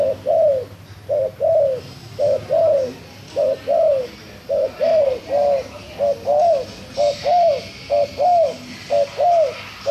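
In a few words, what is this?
dove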